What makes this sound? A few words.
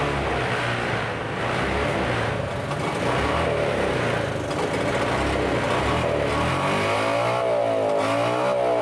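scooter engine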